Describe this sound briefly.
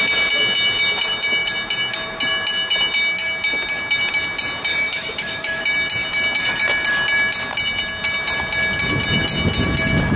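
Small two-foot-gauge steam train hauled by a Henschel tank engine running past slowly.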